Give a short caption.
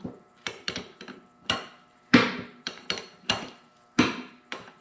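Wrenches and steel hydraulic fittings clinking and knocking on a workbench as hydraulic hoses are handled and their fittings assembled: many irregular sharp metal clinks with short ringing. A faint steady hum runs underneath.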